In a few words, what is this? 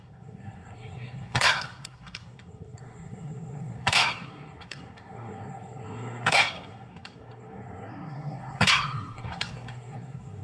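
airsoft gun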